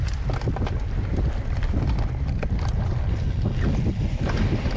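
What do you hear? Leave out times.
Ride noise from a mountain bike descending a dirt singletrack: a steady rumble of wind buffeting the bike-mounted camera's microphone and tyres rolling over dirt, with frequent sharp clicks and rattles as the bike goes over bumps.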